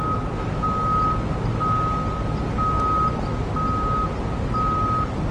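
Vehicle reversing alarm beeping: a single steady high tone repeating about once a second, six beeps in a row.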